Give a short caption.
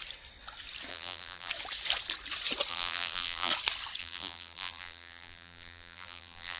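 Shallow muddy water splashing and sloshing as a person wades barefoot through it and works his hands in the water, in many short, irregular splashes.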